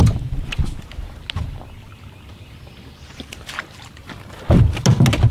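Knocks and thumps on the deck of a bass boat: a short group at the start, then a louder run of them near the end.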